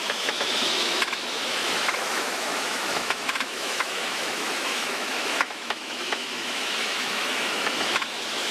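Gale-force wind and breaking seas around a small sailing boat: a loud, rushing hiss of wind and water that swells and eases several times, with scattered sharp knocks.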